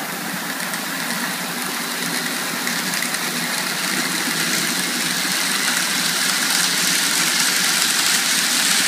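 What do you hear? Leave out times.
Model freight train running along its track, the steady whir of the locomotive's motor and the rolling of its wheels growing gradually louder as it comes nearer.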